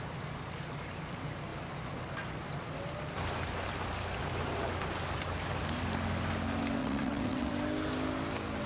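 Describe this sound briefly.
Whole chickens deep-frying in a commercial fryer: hot oil bubbling and sizzling in a steady rain-like hiss.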